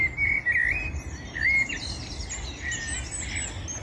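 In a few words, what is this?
songbird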